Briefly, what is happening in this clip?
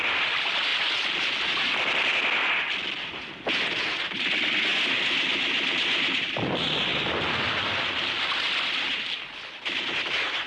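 Dense battle noise on an old war-film soundtrack.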